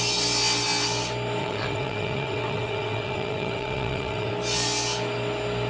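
Wooden crosscut sled sliding along the table saw top, twice giving a short hiss of wood rubbing: once at the start, lasting about a second and a half, and again briefly about five seconds in. A steady low hum runs underneath.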